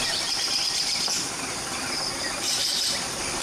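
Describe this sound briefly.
Clinks and knocks of stainless steel camp cookware being handled at a portable butane stove.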